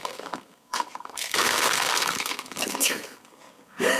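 Plastic markers, paint tubes and small bottles dropped onto a table, clattering against it and a plastic palette. There are single knocks first, then a dense burst of clatter about one and a half seconds in as a handful lands at once, and one more knock near the end.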